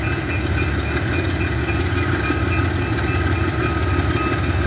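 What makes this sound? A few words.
diesel locomotive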